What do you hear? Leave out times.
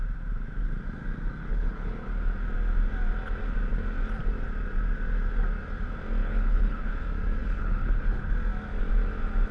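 A KTM 390 Duke's single-cylinder engine running steadily while the bike is ridden on a bumpy dirt road, heard from the rider's helmet, with heavy low rumble and irregular knocks and rattles from the rough surface.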